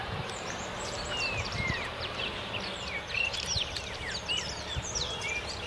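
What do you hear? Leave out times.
Diesel freight locomotive engine running steadily as the train approaches, slowly getting louder, with many birds chirping over it and a few low thumps.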